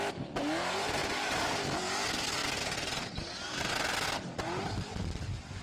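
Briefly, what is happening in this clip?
Supercharged Holden VL Commodore doing a burnout. The engine revs up.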